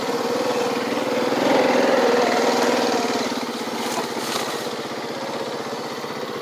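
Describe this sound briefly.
ATV (four-wheeler) engine running steadily as the quad rides along at low speed.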